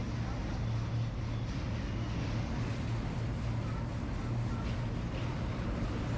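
Diesel-hauled passenger train heard from on board: a steady low rumble and hum with no break or rhythm.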